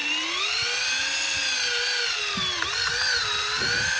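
Electric deep-drop fishing reel motor whining steadily as it winds line up from depth, its pitch sagging briefly twice as the load changes, with a couple of faint clicks about three seconds in.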